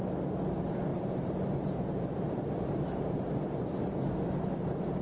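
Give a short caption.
Airplane cabin noise in flight: a steady rushing drone with a constant low hum beneath it.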